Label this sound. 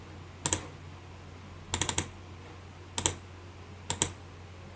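computer mouse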